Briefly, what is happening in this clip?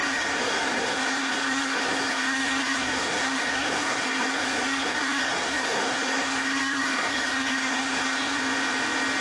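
Steady electric machine hum with a constant high whine, from a homemade CNC milling machine with its Z-axis drive running during motor tuning.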